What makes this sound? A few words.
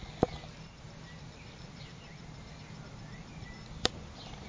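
outdoor ambience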